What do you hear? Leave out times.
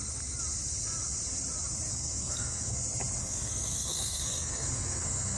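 Cicadas buzzing in chorus, a steady high-pitched drone that holds even throughout.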